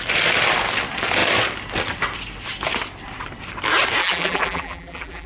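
Zipper on a fabric tool case being pulled open around its edge in several separate rasping pulls.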